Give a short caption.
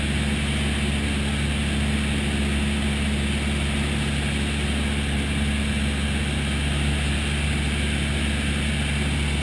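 Piston engine and propeller of a single-engine light aircraft, heard from inside the cabin in cruising flight: a steady, unchanging low drone with airflow hiss over it.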